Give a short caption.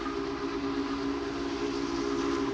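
Union Pacific Big Boy 4014's chime steam whistle blowing long, drawn-out blasts, several notes sounding together, with only a few brief breaks. It is sounding as the locomotive approaches the grade crossing.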